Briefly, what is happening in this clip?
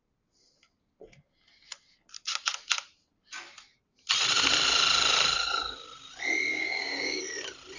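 Makita 18-volt cordless drill spinning a bit inside a mower-deck spindle housing's bearing bore, cleaning up an edge so the new bearing will seat.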